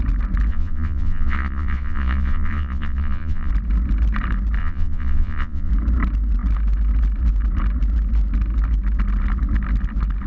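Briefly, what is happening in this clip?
Trek 29er mountain bike riding a dirt trail: a steady low rumble of the tyres rolling over the ground, with a constant clatter of small rattles and knocks from the bike.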